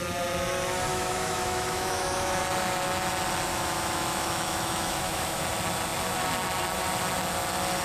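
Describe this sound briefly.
A quadcopter drone hovering, its propellers giving a steady whine of several pitched tones.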